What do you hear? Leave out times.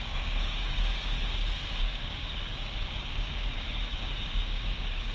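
Wind and road noise from a motorcycle riding on a wet road: a loud, steady rush with a heavy low rumble.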